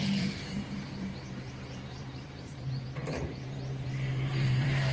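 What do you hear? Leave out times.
Road traffic on a highway: vehicles going by.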